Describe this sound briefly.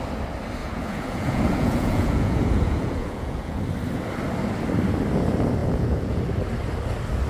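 Small waves breaking and washing up over a pebble beach, the surf swelling and ebbing.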